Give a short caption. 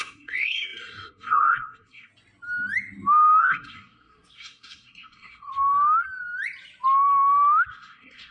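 Indian ringneck parrot whistling: a short rising whistle repeated about a dozen times at uneven intervals.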